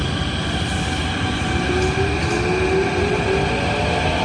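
SMRT CT251 metro train heard from inside the car as it pulls away from a station: over a steady rumble, the traction motors' whine sets in about two seconds in and rises in pitch as the train accelerates.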